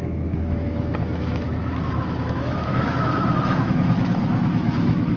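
Traxxas TRX-4 RC crawler's electric motor and gear drivetrain whining as it crawls through snow. The whine rises and falls in pitch about halfway through.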